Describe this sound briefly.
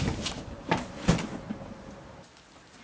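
A run of irregular knocks and bumps.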